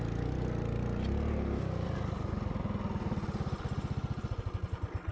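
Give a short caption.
Mini bike's small single-cylinder four-stroke engine pulling hard up a steep, rocky dirt climb.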